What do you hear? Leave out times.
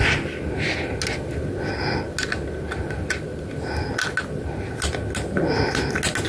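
LEGO Technic pieces being handled and pressed together.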